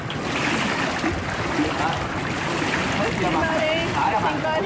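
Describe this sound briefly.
Pool water sloshing and splashing continuously as children kick mermaid tails in the shallows at the pool's edge.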